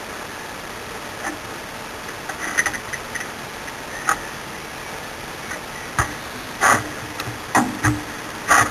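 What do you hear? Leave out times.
Sharp, irregular clicks and knocks, about a dozen, from a trolley jack and its handle being worked at a four-wheel-drive truck's wheel, over a steady hiss.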